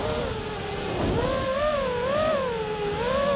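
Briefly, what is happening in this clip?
Brushless motors and propellers of a 230-size FPV racing quadcopter, picked up by its onboard camera. A buzzing whine rises and falls in pitch with the throttle throughout.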